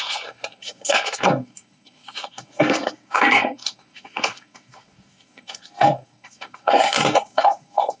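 Boxed trading cards being handled on a table: irregular clacks, knocks and rustles of cardboard and thick cards being lifted out and stacked. The sharpest knock comes about six seconds in.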